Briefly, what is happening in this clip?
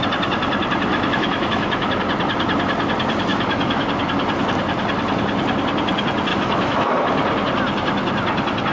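An engine running steadily.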